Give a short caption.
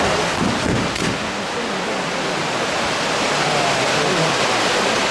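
Maltese ground-firework wheel (nar tal-art) spinning with its fountains burning: a steady, loud rushing hiss of spraying sparks.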